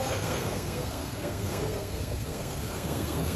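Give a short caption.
Car-wash equipment running.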